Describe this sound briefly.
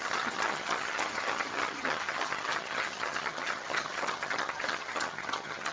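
Audience applauding steadily, many people clapping at once at the close of a speech.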